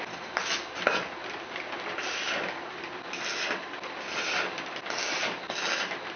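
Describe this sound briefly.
Electric arc welding on thin steel sheet.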